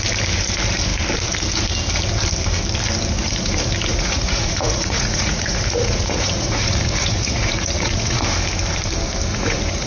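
Whole dried red chillies frying in hot oil in a pan, a steady sizzle with scattered small crackles, as the tempering for a tamarind chutney. A wooden spatula stirs them now and then, over a low steady hum.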